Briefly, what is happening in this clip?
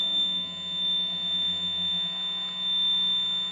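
Electric guitar through a small Fender combo amp, laid across the amp and feeding back: a steady, piercing high whistle over a bed of held drone tones, like an alarm.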